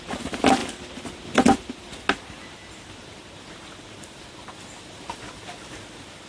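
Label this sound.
fish sorting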